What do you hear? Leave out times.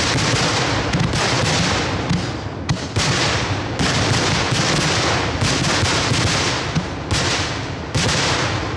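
Rapid barrage of aerial salute shells bursting overhead.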